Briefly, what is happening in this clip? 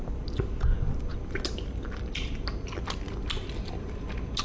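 A person eating: faint chewing and biting, with scattered short crunches.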